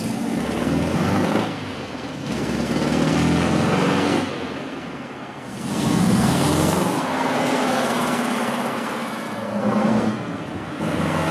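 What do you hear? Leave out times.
1969 Porsche 912's air-cooled flat-four engine driving past several times, its pitch climbing and dropping back as it accelerates through the gears. The sound swells and fades repeatedly.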